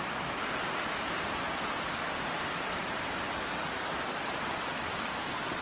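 Stream water rushing steadily: an even, unbroken hiss.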